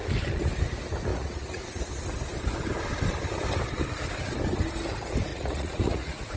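Wind buffeting the microphone: an irregular low rumble with no steady engine note.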